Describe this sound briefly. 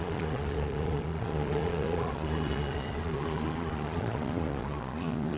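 An engine running steadily in the background with a low droning hum.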